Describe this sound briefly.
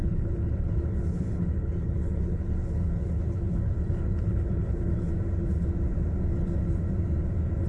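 Heavy truck's diesel engine running steadily at an even speed, with a constant low rumble from the tyres on a snow-packed road.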